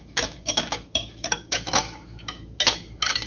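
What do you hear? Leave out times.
Metal balloon whisk rapidly clicking and scraping against the sides of a glass bowl as it beats a thick cream-cheese mixture.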